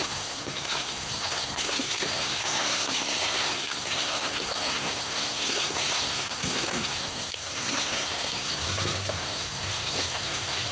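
Feet wading and splashing through shallow river water, with scattered sharp knocks near a small boat.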